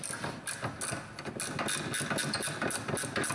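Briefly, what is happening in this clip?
12 mm ratcheting wrench clicking rapidly in quick back-and-forth strokes as it backs out a rear caliper bracket bolt.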